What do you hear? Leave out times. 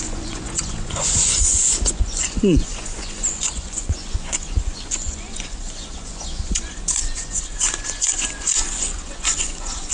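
Close-up mukbang eating sounds: chewing and lip-smacking on chicken curry and rice eaten by hand, as many short, wet clicks that keep on through the stretch.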